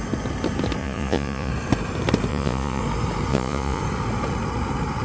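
Jetboil Flash gas stove burner running steadily, with a few light knocks over it.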